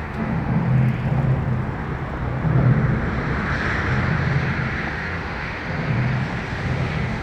berlin, baumschulenweg: neben autobahnbrücke - borderline: berlin wall trail, close to highway bridge
traffic noise close to the bridge
borderline: september 24, 2011
Berlin, Germany, 24 September 2011, 13:35